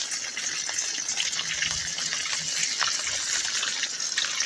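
Chicken pieces frying in hot oil in a skillet: a faint, steady sizzle with scattered small pops.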